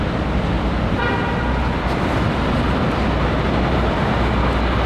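A steady noisy rush that grows slightly louder, with one short car horn toot about a second in.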